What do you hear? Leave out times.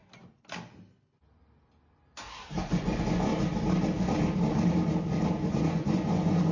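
A few sharp knocks.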